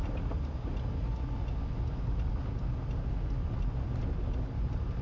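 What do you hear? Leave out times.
Steady low rumble of a vehicle driving, heard from inside the cabin, with tyre noise from rolling over a rough dirt and gravel road.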